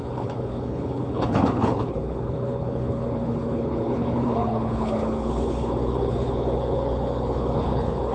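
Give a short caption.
Excavator diesel engine running steadily.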